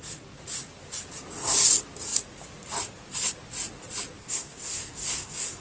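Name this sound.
sponge on paper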